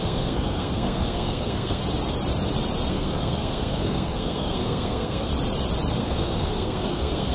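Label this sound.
noise track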